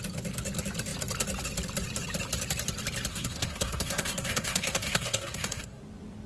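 Wire whisk beating a runny egg, milk and oil mixture in a glass bowl: a fast, even clatter of clicks as the wires strike the glass, cutting off abruptly about five and a half seconds in.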